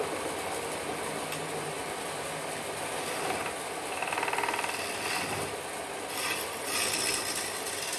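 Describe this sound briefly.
Wood lathe spinning a wooden spindle while a hand-held chisel cuts into it, a continuous rasping scrape of steel on turning wood.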